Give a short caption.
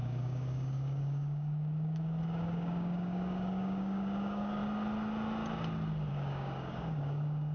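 Twin-turbocharged Chevrolet Corvette V8 heard from inside the cabin.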